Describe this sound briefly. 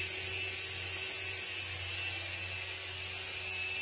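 Electric orbital polisher running steadily on an artificial-marble countertop, a low motor hum and a thin high whine over the hiss of its pad rubbing the surface as the repaired top is buffed.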